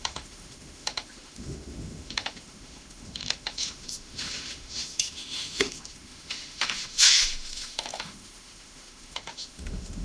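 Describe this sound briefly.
Soft ASMR tapping and scratching close to the microphone: scattered light clicks, with brief scratchy rustles.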